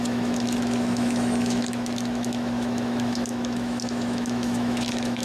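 Foil pouch of cheese sauce crinkling and crackling as it is squeezed out over cooked macaroni, in many short irregular crackles, over a steady low hum.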